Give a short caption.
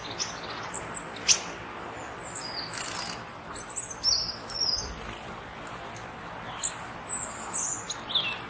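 Woodland songbirds chirping and calling in many short overlapping high phrases and trills, over a faint steady hiss.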